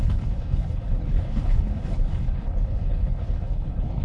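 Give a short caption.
Car driving along a country road, heard from inside the cabin: a steady low rumble of road and engine noise.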